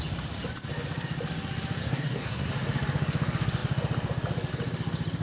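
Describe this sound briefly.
A steady low drone of moving traffic or the following vehicle.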